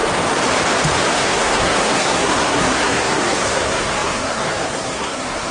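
Steady rush of water and wind heard inside the saloon of a Lagoon 46 catamaran sailing at about 9 knots, easing slightly toward the end. A small click about half a second in.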